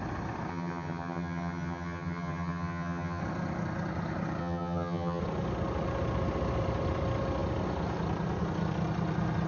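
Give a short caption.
Volvo FM450 tractor unit's 13-litre straight-six diesel idling steadily.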